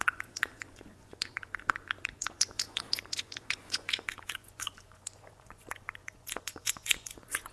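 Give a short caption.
ASMR mouth sounds made right at a furry-windscreened microphone: rapid clicks and smacks of lips and tongue, with a steady low hum underneath.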